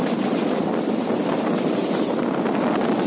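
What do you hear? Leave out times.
Passenger train running at speed, heard from on board.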